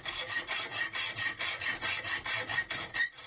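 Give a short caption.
Hacksaw blade cutting through 7/16-inch steel threaded rod held in a bench vise: fast, even back-and-forth strokes rasping on the metal.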